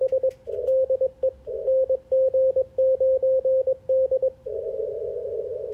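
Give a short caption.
Morse code (CW) heard on an Icom IC-746PRO HF transceiver tuned to the 80-metre band: a single steady mid-pitched tone keyed on and off in quick dits and dahs. Between characters, narrow-filtered band hiss swells up, with faint crackles of static.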